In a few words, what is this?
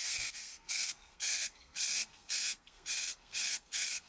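spray can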